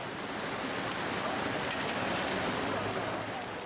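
Heavy rain pouring down steadily, an even hiss of rain on the wet road that swells a little in the middle.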